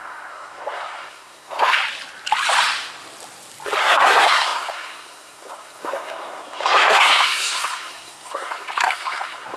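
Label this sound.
sea waves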